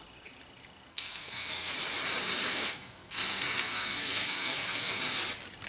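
Aerosol can of heat-protectant hair spray spraying onto hair in two long hisses, each about two seconds, with a short break between.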